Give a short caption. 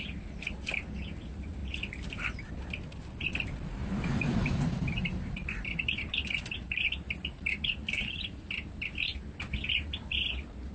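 Small songbirds chirping: a fledgling and its parents calling back and forth in quick runs of short, high chirps.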